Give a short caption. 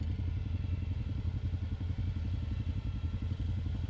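Honda ATV engine idling steadily close by, with a fast even pulse.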